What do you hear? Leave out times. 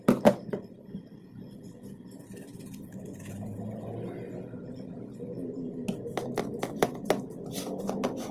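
Hands handling dried fish fillet and nori sheets on an enamel plate: light scraping with scattered clicks and taps against the plate.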